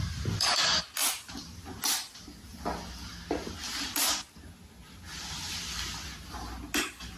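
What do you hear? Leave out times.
About a dozen sharp, irregular plastic clicks and knocks from the plastic parts of a Cadence desk fan being handled, over a low hum.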